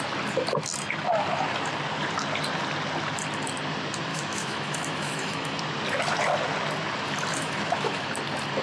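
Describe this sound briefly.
Steady rush of flowing river water.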